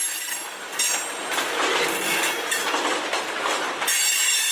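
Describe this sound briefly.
CN freight train's tank cars rolling past close by with steady rail noise and wheel clatter.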